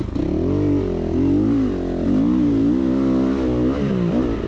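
GPX 450 four-stroke dirt bike engine under hard riding, revving up and dropping back several times as the throttle is worked.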